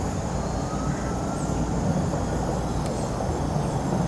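Outdoor background: a steady low rumble with crickets chirring faintly above it.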